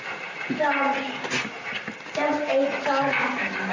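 A child's voice making pitched sounds without clear words, in two stretches, with a few sharp clicks and clatter.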